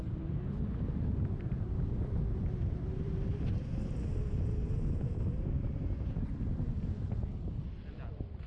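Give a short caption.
Wind buffeting an action camera's microphone in flight under a tandem paraglider.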